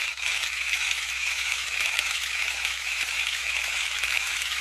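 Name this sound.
coffee grinder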